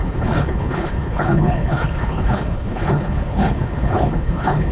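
Light sharp clicks and taps, roughly two a second and unevenly spaced, from hands working the metal hose fittings on a trailer's air-brake relay valve, over a low steady background rumble.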